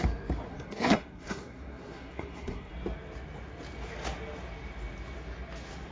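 Cardboard box being opened by hand: a few scrapes and rustles of the lid and flaps, the loudest about half a second in, over a steady low hum.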